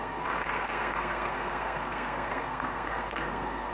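Low, steady electrical hum, with faint room noise and a couple of soft clicks about three seconds in.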